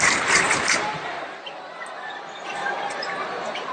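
Sound of a basketball game in a large hall: crowd noise, louder for the first second and then dropping back, with scattered short knocks of a ball being dribbled on the hardwood.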